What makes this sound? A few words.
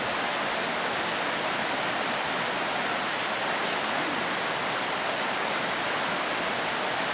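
river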